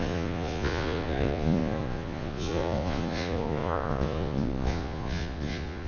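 Boxing gloves landing in a series of irregular thuds, several quick hits in a few seconds, with voices in the background.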